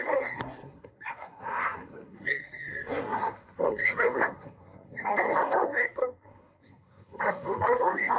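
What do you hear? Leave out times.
Young Alabai (Central Asian Shepherd) dogs barking and yelping in loud, irregular bursts with short pauses, as in rough play or a scuffle among the pups.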